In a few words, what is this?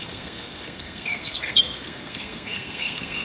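songbird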